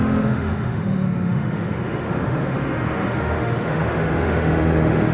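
A steady engine hum with a noisy hiss over it, holding an even level throughout.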